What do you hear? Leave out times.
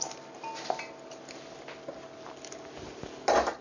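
Stainless steel bowls and a frying pan clinking and knocking against each other while food is tipped into a steel mixing bowl. Light clinks run throughout.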